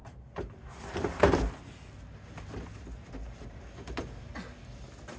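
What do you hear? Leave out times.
Knocks, thumps and rustling of things being handled and lifted out of an SUV's cargo area, among them a folding table.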